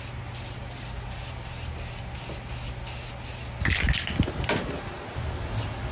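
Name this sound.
belt sander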